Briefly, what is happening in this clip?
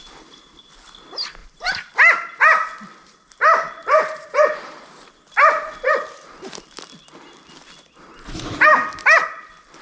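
Rabbit-hunting dog barking: about nine short, high-pitched barks in quick pairs and threes.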